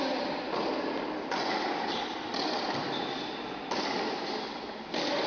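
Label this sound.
tennis ball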